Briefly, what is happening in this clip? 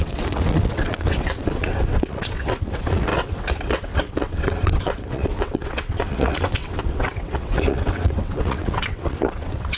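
Close-miked chewing of sticky, sauce-glazed chicken wings: continuous mouth sounds with many short wet clicks and smacks.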